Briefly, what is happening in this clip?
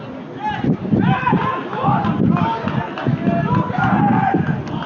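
Players' shouts and calls on a grass football pitch during open play, with several sharp knocks of the ball being kicked.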